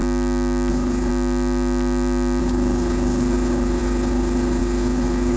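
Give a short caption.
Steady electrical hum on an old home-video soundtrack: a dense stack of unchanging buzzing tones.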